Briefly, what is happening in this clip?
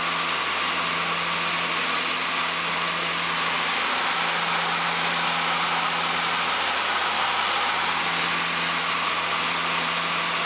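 Twin PT6A turboprop engines and propellers of a DHC-6 Twin Otter, heard from inside the cockpit in flight on approach: a loud, steady drone over a rush of airflow noise.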